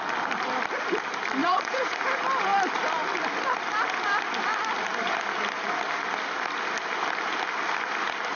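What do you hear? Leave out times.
A large opera-house audience applauding steadily, with a few voices calling out in the crowd.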